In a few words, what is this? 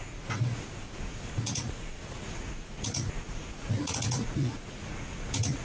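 keyboard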